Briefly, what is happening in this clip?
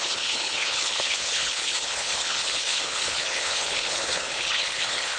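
Masala-coated chicken wings deep-frying in a large pot of hot oil: a steady sizzle with fine crackling.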